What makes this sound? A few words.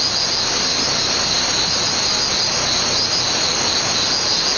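chirping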